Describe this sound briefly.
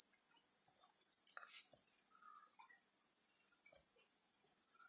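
Cricket trilling.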